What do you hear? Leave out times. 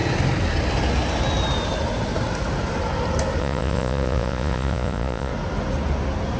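Street traffic dominated by double-decker buses: a steady low diesel engine rumble that swells as buses run and pull away.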